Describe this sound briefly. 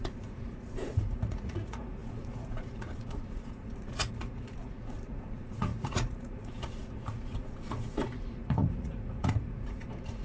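Hard plastic card cases and cardboard being handled: scattered clicks, taps and knocks as encased trading cards are taken from a box and stacked on a table, over a low steady hum.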